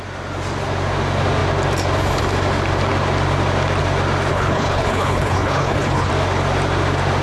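Steady mechanical hum: a low drone with an even hiss over it, swelling about half a second in and then holding steady. A few faint ticks sound over it.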